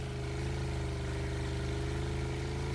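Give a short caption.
Boat motor running steadily at constant speed.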